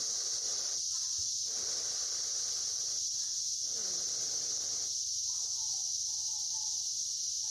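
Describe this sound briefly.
Someone blowing hard across a cup of just-boiled hot cocoa to cool it: four long breathy blows.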